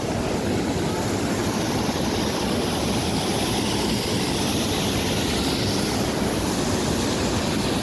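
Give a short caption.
Steady rush of a shallow stream's water flowing over low stone weirs, with voices of people nearby.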